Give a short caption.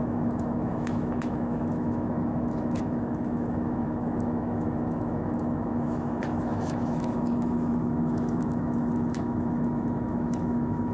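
Wood campfire burning strongly: a steady rush of flames with scattered sharp crackles and pops from the burning logs, over a steady low hum.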